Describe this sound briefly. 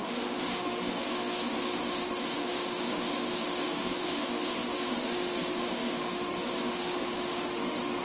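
Airbrush spraying paint, a steady hiss of air broken by a few brief pauses as the trigger is let off. Under it is the steady hum of the spray booth's extractor fan.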